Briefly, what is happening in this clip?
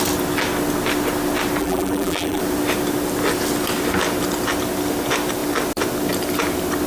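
A person chewing a mouthful of food close to the microphone.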